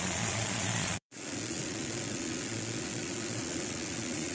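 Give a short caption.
Steady rush of a paint booth's ventilation fans with a low hum.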